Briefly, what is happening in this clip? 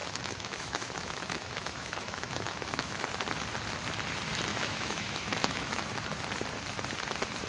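Steady rain falling on a wet tarmac path and its puddles: an even hiss of dense, fine pattering drops.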